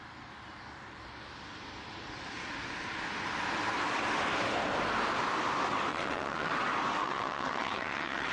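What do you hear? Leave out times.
Distant jet aircraft engines running on the runway, a steady rushing roar that swells, fades and swells again.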